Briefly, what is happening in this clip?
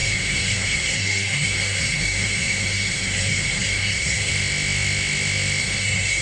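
Old refrigerator's compressor running with a steady buzzing hum and a high-pitched whine, the low hum throbbing slowly and evenly.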